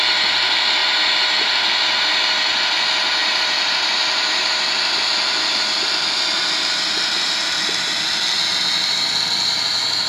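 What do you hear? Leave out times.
Sound-fitted Bachmann OO-scale Class 57 model diesel locomotive: the DCC decoder's recorded Class 57 diesel engine sound plays through the model's small speaker as it runs.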